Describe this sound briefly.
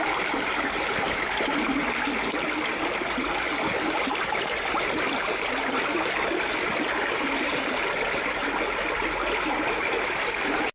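Shallow stream water running and splashing around a person wading through it in rubber boots.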